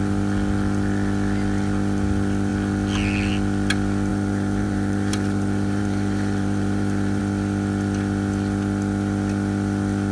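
Hot air rework station blowing hot air onto a surface-mount EEPROM chip to desolder it: a steady low buzzing hum from its blower, with a few faint ticks.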